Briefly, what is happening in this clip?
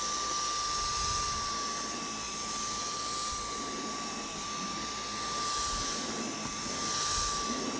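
Dyson V10 Animal cordless stick vacuum running: a steady high motor whine over rushing air.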